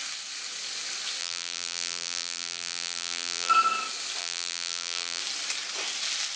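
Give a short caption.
Soaked raw rice and cashews sizzling in hot ghee in a steel kadhai, stirred with a metal spatula that scrapes and taps the pan, lightly frying the rice for kheer.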